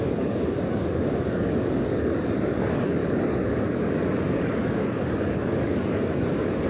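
Steady low rumble of wind and surf.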